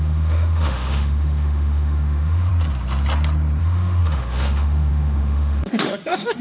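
Ferrari 360 Modena's 3.6-litre V8 idling with a steady low drone. About five and a half seconds in it cuts off abruptly, and sharp knocks and a voice follow.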